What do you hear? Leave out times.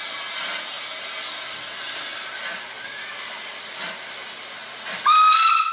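Isle of Man Railway Beyer Peacock steam tank locomotive standing with steam hissing.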